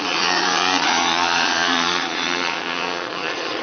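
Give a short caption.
Moto3 racing motorcycles' 250 cc single-cylinder four-stroke engines revving hard, several at once, their pitch climbing and dropping over and over.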